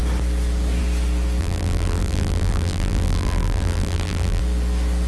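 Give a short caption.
Steady electrical mains hum in the church's sound system, a low buzz with a few higher overtones.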